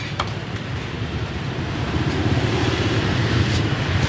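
Street motor traffic running past, a steady engine drone that grows a little louder in the second half, with a sharp knock about half a second in.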